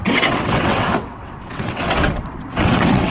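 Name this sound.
packaging rustling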